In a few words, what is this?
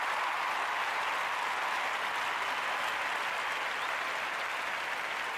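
applause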